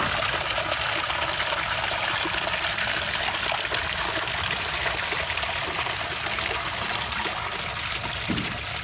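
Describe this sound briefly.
Water pumped through a man-made rock creek, splashing over a low rock spill into a pool and trickling over stones downstream.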